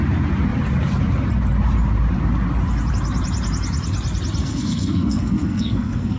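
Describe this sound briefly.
Backyard ambience: small birds giving short high chirps, with a few brief high buzzy trills, over a low steady rumble.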